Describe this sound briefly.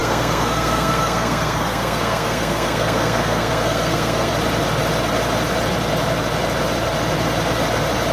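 GM1500A ride-on grass mower with a clippings collector, its engine running steadily and loudly.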